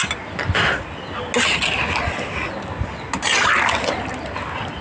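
Metal ladle clinking and scraping against a metal karahi while stirring chicken curry, with a sharp clink at the start and another about one and a half seconds in.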